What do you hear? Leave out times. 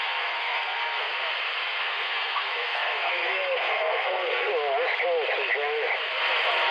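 CB radio receiving weak long-distance voice traffic on 27.365 MHz (channel 36): several faint, garbled voices under steady hiss and static, with a thin steady whistle at times.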